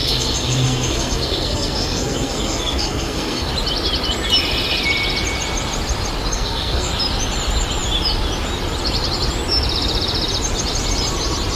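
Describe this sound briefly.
Small birds chirping and trilling without a break, many short repeated calls overlapping, over a low steady hum.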